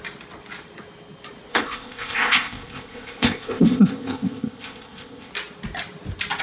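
Wolf-dog hybrid's claws clicking and scuffing on a vinyl kitchen floor as it moves about and noses low, with two short, louder low sounds about three and a half seconds in.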